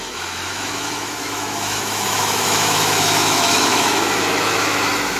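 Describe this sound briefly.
Sonalika 740 DI tractor's diesel engine running at full speed as it drives over paddy straw.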